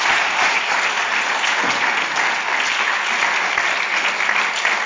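Large audience applauding: many people clapping steadily.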